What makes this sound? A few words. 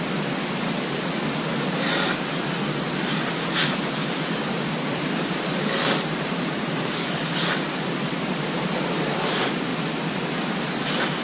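room tone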